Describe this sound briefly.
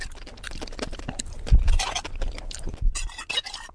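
Close-miked eating of pani puri: crisp puri shells crunching and crackling between the teeth, with wet chewing in between.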